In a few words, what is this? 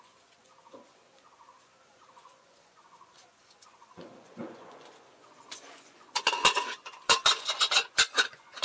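pots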